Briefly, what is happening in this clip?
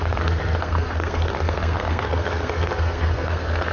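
Low, steady drone with a fast, even pulse, heard from inside a moving vehicle, under an even hiss like heavy rain.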